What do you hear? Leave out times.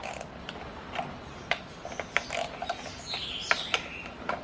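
Socket ratchet clicking in short, irregular bursts as 10 mm bolts are loosened on an aluminium intake plenum.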